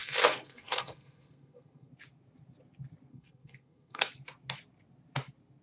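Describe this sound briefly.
Hockey card packs being torn open and their wrappers crinkled while the cards are handled and shuffled.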